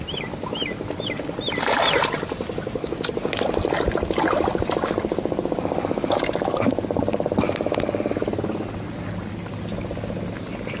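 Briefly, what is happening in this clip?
Frogs calling steadily.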